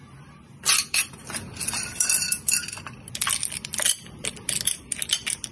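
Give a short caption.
Irregular light clinks and taps of hard snail shells and dishware as a plate of fried snails is handled. Some of the clinks ring briefly.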